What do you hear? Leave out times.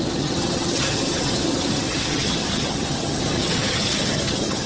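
Phoenix gelcoat spray gun hissing steadily as it atomizes gelcoat. A few short clicks and brief louder surges of hiss come as the gun is worked.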